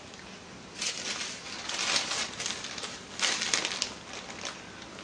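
Paper sandwich wrapper crinkling in three short rustles as a meatball sub is handled and bitten.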